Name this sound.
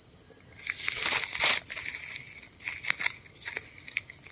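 leaf litter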